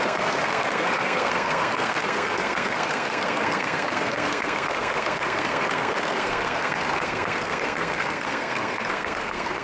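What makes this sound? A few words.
audience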